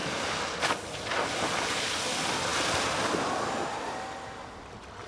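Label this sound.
wakeboard spray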